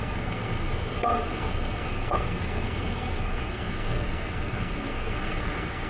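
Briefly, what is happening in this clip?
Cubed pork belly sizzling steadily as it starts to fry in a pan with sautéed onions and garlic.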